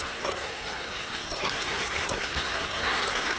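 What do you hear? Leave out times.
Fat tires of a Fat Tad recumbent trike rolling over a sandy, rocky dirt trail, with an uneven crunch and small irregular clicks from sand and pebbles under the wheels.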